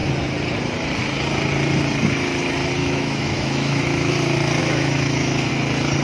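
Small motor scooter engine running at low, fairly steady speed as it is ridden slowly through a slalom, growing slightly louder as it comes closer.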